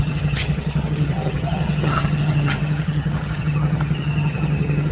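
An engine idling steadily with a fast, even low pulse, with faint voices and birds chirping in the background.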